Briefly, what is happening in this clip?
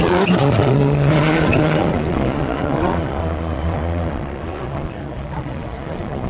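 Several turbocharged four-wheel-drive rallycross Supercars racing through a corner, their engines revving up and down with each gear change and lift.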